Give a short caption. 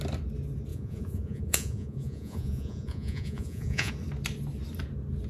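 Cardboard eyeshadow palette being handled and opened: scattered rustles and light clicks.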